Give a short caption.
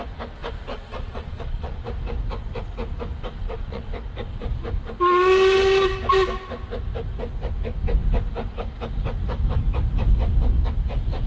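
Narrow-gauge steam locomotive approaching at work with a steady, rapid chuff of exhaust beats over a low rumble, getting louder as it nears.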